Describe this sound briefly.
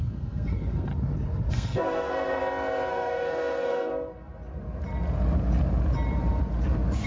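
CSX GE ES44DC diesel locomotive sounding its horn for a grade crossing.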